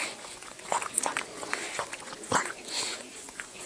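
Wet mouth sounds from a Yorkshire Terrier and her newborn puppy: irregular smacking and licking clicks, the loudest about two and a half seconds in.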